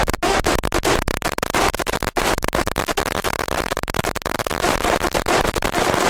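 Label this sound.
firecrackers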